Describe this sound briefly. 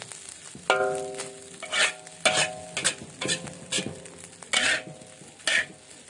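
Rice stir-frying in a wok: a metal spatula scrapes and knocks against the wok in quick repeated strokes over a steady sizzle, the pan ringing briefly on some strokes.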